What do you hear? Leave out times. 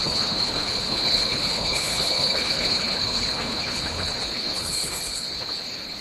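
Evening insect chorus: a steady, high, continuous trill of crickets.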